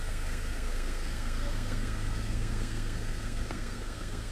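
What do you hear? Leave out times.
Rainy street ambience: a steady hiss of rain with a motor vehicle's engine running nearby as a steady low hum.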